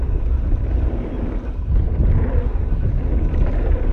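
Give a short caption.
Wind buffeting the camera's microphone over the running rumble and rattle of a Whyte G-160 mountain bike on a dirt trail.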